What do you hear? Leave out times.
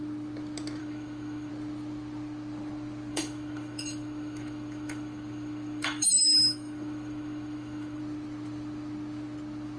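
Small metal clicks and taps as the scooter's rear-wheel bolts are undone with an Allen key.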